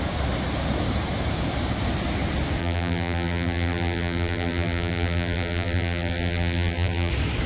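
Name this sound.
rushing noise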